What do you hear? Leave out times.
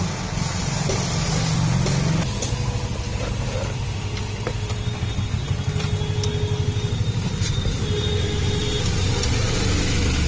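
Used engine oil pouring from a scooter's drain hole into a plastic bucket: a steady splashing hiss.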